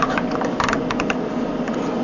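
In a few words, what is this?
compass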